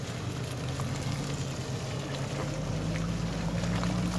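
Mitsubishi SUV's engine running under load as it drives through slick, waterlogged clay mud, with the wet spatter of tyres in the mud. The engine note rises about halfway through as the revs go up.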